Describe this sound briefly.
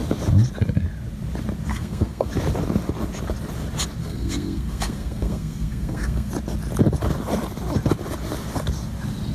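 A puppy squirming against a sweatshirt, with rustling of cloth and small scattered noises from the pup, over a steady low hum.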